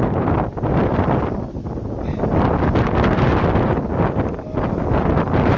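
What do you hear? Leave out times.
Wind gusting over the microphone.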